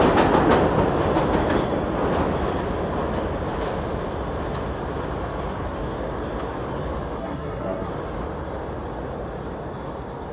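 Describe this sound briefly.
An R160 subway car running on the track, its wheels clicking rapidly over rail joints.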